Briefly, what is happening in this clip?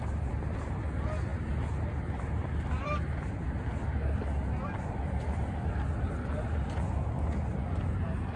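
Steady outdoor rumble of distant road traffic.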